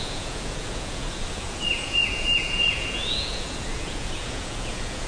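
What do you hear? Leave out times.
A songbird singing repeatedly.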